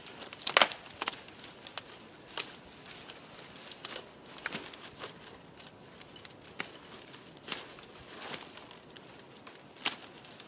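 Dry brush being trampled and handled: stems rustling and twigs snapping in irregular sharp cracks, the loudest about half a second in.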